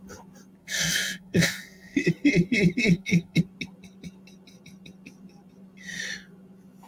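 A man laughing to himself: a breathy exhale, then a couple of seconds of quick chuckles, about five a second, and another breathy huff near the end.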